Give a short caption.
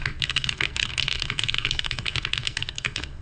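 Continuous fast typing on a Sessantacinque mechanical keyboard: top-mounted, with a polycarbonate plate, no dampening, broken-in NovelKeys Cream switches lubed with 205g0, and GMK Kaiju keycaps. A dense run of key clacks with a few brief pauses.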